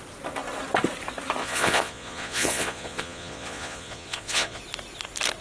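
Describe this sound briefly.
Water poured from a bucket into a metal pot.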